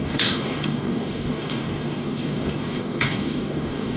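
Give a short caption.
Raw chicken being pulled apart by hand: wet squishing and tearing as the breast meat is torn from the carcass, with a few sharp wet clicks, over a steady low hum.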